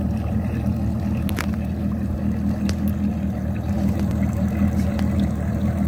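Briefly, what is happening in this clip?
Bass boat outboard motor idling with a steady low hum.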